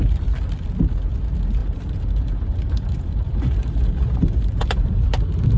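Car running slowly on a rain-wet street, heard from inside the cabin: a steady low rumble of engine and tyres, with a few sharp ticks near the end.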